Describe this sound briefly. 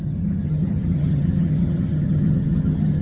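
Garbage truck's engine running as the truck pulls away, a steady low drone that fades as it drives off.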